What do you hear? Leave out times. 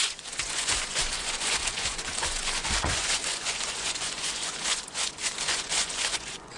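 Plastic wrap and disposable plastic gloves crinkling and rustling as food is handled and rolled by hand, with a few soft knocks.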